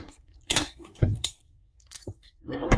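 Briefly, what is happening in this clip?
Clear plastic shrink wrap being cut, peeled and crinkled off a cardboard MacBook Air box: irregular crackling and rustling of the film, with a few light knocks as the box is handled.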